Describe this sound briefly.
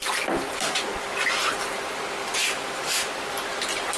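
Water splashing and dripping in a kiddie pool as bull terriers move about in it. The splashes are short and scattered.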